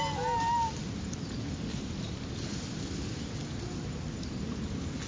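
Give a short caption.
Macaques calling.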